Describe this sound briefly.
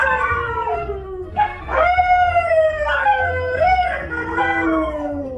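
A brown poodle and a man howling together.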